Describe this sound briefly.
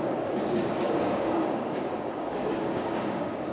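Rear cars of a freight train, tank cars and a covered hopper, rolling away on the rails: a steady wheel-on-rail rumble with a few sharp clicks, growing fainter as the train recedes.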